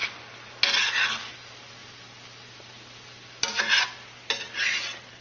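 A spoon stirring moist potato and eggplant curry in a stainless steel pot: three short scraping strokes, about half a second in and twice near the end, each starting with a click of the spoon against the pot.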